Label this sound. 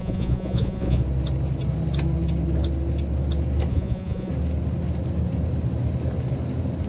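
truck engine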